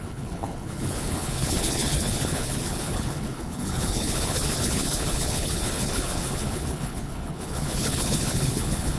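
A soft high hiss that swells and fades three times, each swell lasting two to three seconds.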